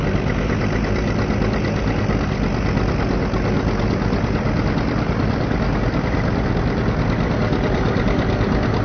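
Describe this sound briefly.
Antique farm tractor engines running steadily under plowing load, John Deere two-cylinder tractors passing close.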